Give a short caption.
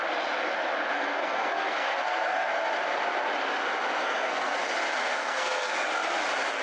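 A pack of dirt-track modified race cars running at speed around an oval, their engines blending into one steady, dense drone whose pitch wavers up and down as the cars go by.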